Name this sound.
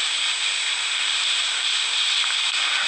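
dry grass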